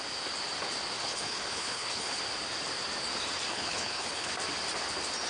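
Nighttime insects calling in a steady, unbroken high-pitched trill over an even hiss of forest ambience, with a few faint clicks scattered through it.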